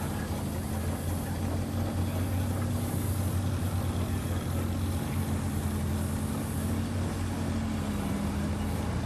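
Russell steam traction engine driving slowly along a dirt track, its machinery running with a steady low drone.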